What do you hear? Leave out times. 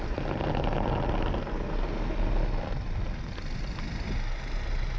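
Engine of a homemade snow vehicle, its new 20-horsepower motor, running as it drives over the snow, mixed with heavy wind rumble on the microphone.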